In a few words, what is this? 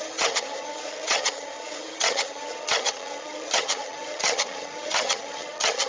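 toy blaster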